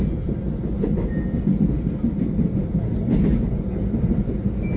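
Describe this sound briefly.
Seoul Subway Line 1 electric commuter train running at speed, heard from inside the car: a steady low rumble of wheels on rail with irregular clicks over rail joints.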